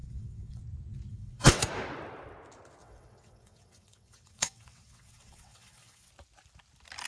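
A single gunshot from a squirrel hunter's gun about a second in, its echo dying away through the woods over about two seconds. A sharp click follows a few seconds later, and a brief rustle near the end.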